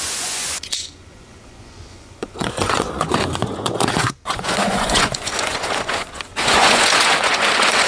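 A box cutter slitting the packing tape along the seam of a cardboard box in short scraping strokes, then hands rummaging through crumpled kraft packing paper inside the box, the paper rustling and crinkling loudest in the last two seconds. It opens with about a second of steady hiss.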